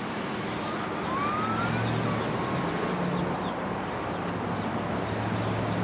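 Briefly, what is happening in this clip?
Street traffic: a steady wash of passing cars.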